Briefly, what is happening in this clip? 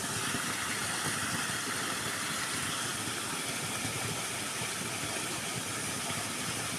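Small waterfall: water pouring steadily over a brick ledge and splashing into a pool below, a constant rushing noise.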